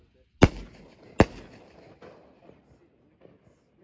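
Two consumer aerial artillery-shell fireworks going off, two sharp bangs less than a second apart, each trailing off in echo.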